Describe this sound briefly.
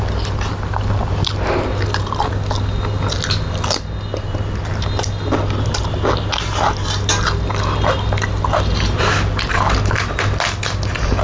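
Close-miked eating sounds from two people eating fish, chicken and rice by hand: irregular wet chewing, biting and lip smacks with occasional crunches. A steady low hum runs underneath.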